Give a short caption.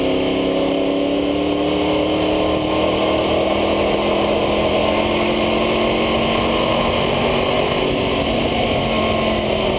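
International Harvester Scout II's engine under way at track speed, heard from a camera on the front air dam.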